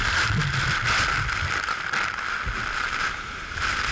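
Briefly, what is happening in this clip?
Loud, steady roar of a waterfall's spray and falling water pouring over an open speedboat. A low rumble rises and falls underneath.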